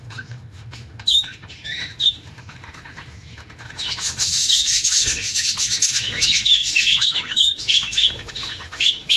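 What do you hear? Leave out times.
A group of budgerigars chirping and warbling. A few scattered calls open the sound.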